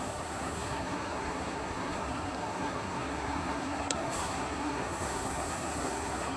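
Diesel engine of a GWR HST (Class 43) power car running steadily with an even hum, until the sound cuts off abruptly near the end. A brief high chirp sounds about two-thirds of the way through.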